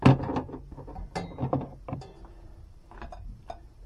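Kitchenware clattering: a few separate sharp knocks and scrapes of a utensil against a bowl and pot as cooked rice is served.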